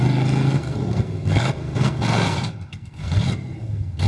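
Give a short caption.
Cammed 383 small-block Chevy V8 in a mud truck revving hard while bogged in a deep mud hole on 54-inch Boggers tires.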